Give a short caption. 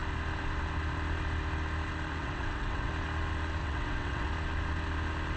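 Honda Super Cub C125's single-cylinder four-stroke engine running at a steady cruise, heard from the rider's seat with road and wind noise.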